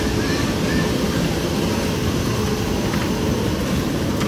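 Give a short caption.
Steady low rumble of a Eurotunnel shuttle train running through the Channel Tunnel, heard inside the carriage, with a steady hum running under it.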